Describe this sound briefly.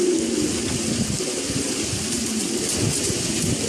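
A flock of pigeons cooing, many low coos overlapping without a break, over a steady hiss.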